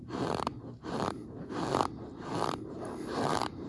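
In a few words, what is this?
cornstarch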